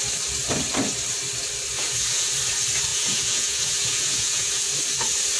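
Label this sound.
frying food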